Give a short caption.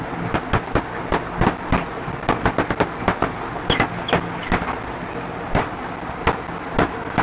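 Stylus tip tapping and clicking on a pen tablet while handwriting: a run of short, sharp clicks at an irregular pace, some in quick clusters, over a faint background hiss.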